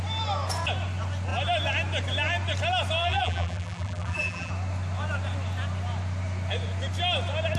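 Players shouting and calling out during an amateur football match, over a steady low hum, with a few sharp knocks.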